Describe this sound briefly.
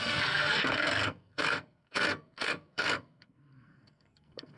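Hand socket ratchet working a bolt in short back-and-forth strokes, each stroke a quick burst of clicks.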